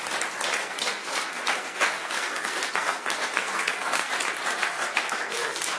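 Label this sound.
applause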